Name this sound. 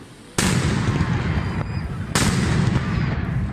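firecracker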